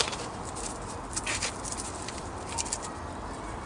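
A trowel scooping and scraping gritty potting mix in a plastic tub, with a few light clicks and scrapes, the sharpest just after the start. A steady low hum runs underneath.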